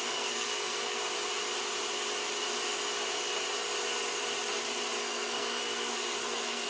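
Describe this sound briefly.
Amada Togu III automatic punch and die grinder running, its grinding head working on a punch held in the chuck. The machine gives a steady whine of several tones over a hiss.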